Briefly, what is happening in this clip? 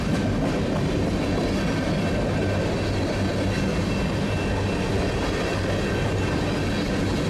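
Covered hopper cars of a freight grain train rolling past.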